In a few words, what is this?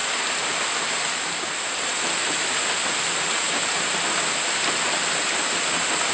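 rain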